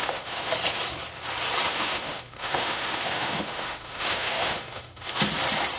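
Tissue paper rustling and crinkling as hands unfold it inside a cardboard box, with brief pauses twice.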